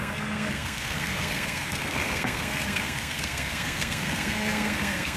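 Jeep Wrangler crawling slowly over rocks, its engine a low rumble under a steady hiss of rushing water; a single sharp knock about two seconds in.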